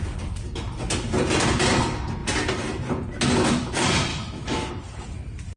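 Sheet-metal door panel rattling and knocking as it is lifted and seated into its notches. Several knocks, the loudest a little over three and a half seconds in.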